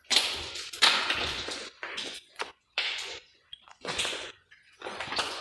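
Footsteps crunching and scuffing on a dirty, gritty floor, about one step a second.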